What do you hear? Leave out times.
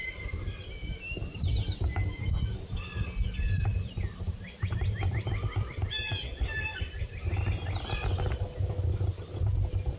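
Footsteps on a hiking trail, with several wild birds chirping and giving quick trilled calls now and then.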